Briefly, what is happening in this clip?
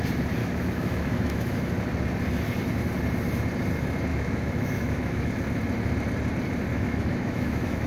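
River passenger boat's engine running steadily under way: a constant low drone with a faint, even whine above it.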